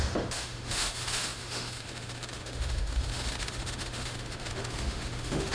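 Wooden chopsticks stirring pork pieces through wet batter in a stainless steel bowl: a wet, patter-like stirring noise with a few louder moments, over a steady low hum.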